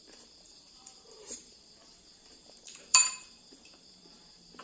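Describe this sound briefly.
A metal spoon clinks and scrapes against ceramic bowls of rice and noodles at irregular moments.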